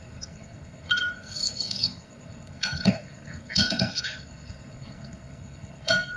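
Metal spoon clinking against a drinking glass as sticky brown-sugar tapioca pearls are spooned in: about five light, separate taps with brief ringing, the loudest a little before halfway.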